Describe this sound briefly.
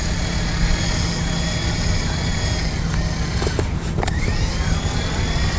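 Brushed electric motors of a WLtoys V915 Lama RC helicopter whining in flight.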